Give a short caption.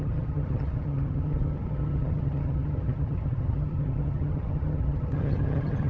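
Hino FG truck's diesel engine and road noise on the move: a steady low drone with a faint, even whine.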